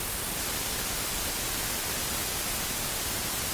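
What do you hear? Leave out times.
Steady hiss of the recording's microphone noise, even and unchanging, with no other sound.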